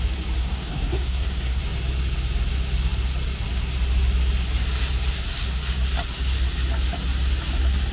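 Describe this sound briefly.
Food frying in a hot pan, a steady sizzle with some stirring, over a continuous low rumble.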